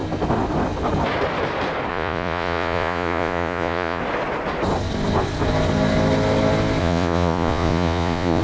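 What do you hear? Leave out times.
Motorcycle on the move along a highway: wind rushing over the microphone over the running engine.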